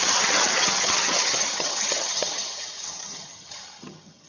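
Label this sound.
audience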